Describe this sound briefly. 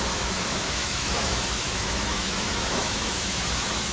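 High-pressure car-wash lance spraying water onto a car.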